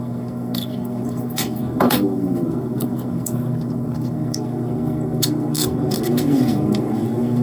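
An egg shell cracked with a sharp double crack about one and a half seconds in, then quieter clicks and soft squishing as the shell is pulled apart and the egg drops into a plastic bowl. A steady low hum runs underneath.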